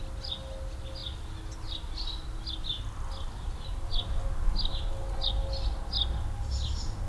hoscheid, barn yard, swallows
At a barn yard in the centre of the village. Swallows flying under the roof of the shed. Mellow wind. Recorded in the early afternoon in spring time.
Hoscheid, Scheune, Schwalben
In einer Scheune im Ortszentrum. Schwalben fliegen unter das Dach der Hütte. Sanfter Wind. Aufgenommen am frühen Nachmittag im Frühling.
Hoscheid, basse-cour, hirondelles
Dans une basse-cour au centre du village. Des hirondelles volent sous le toit de l’étable. Un vent doux. Enregistré au printemps, en début d’après-midi.
Projekt - Klangraum Our - topographic field recordings, sound art objects and social ambiences
2 June 2011, 16:40